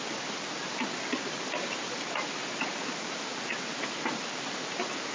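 Computer keyboard typing: about ten faint, irregularly spaced keystrokes.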